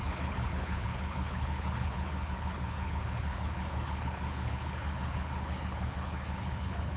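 Fire department ladder truck's diesel engine idling steadily at close range.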